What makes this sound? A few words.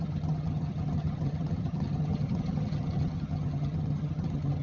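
motorcycle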